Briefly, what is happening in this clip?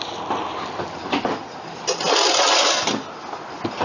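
Scattered knocks and clicks of work at a car's front brake caliper while the brake pedal is pumped to force the caliper piston out of its bore.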